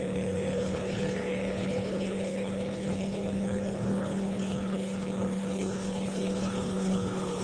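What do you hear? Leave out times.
Dodge pickup truck's engine running loud at steady revs under full load, dragging a weight-transfer sled on a truck-pull run.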